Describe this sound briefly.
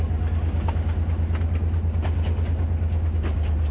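Diesel locomotive running along the track, heard from the cab: a steady low engine drone under the clatter of wheels over rail joints.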